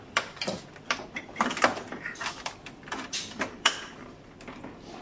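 Hard plastic clicking and knocking as the side cover panel of a Fuji Xerox DocuPrint CM225 laser printer is worked loose by hand, its snap latches catching and releasing in an irregular series of sharp clicks.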